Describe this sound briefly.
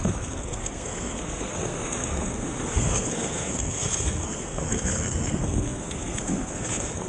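Breaking surf washing around a sit-on-top plastic fishing kayak in shallow water, with waves splashing against and over its hull, steady and rushing, and wind buffeting the microphone.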